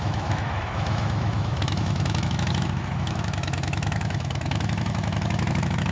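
Harley-Davidson V-twin motorcycle riding slowly past, its engine running loud and low with a steady pulsing beat.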